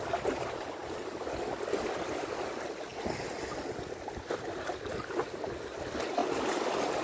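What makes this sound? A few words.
sea waves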